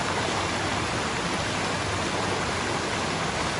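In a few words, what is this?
creek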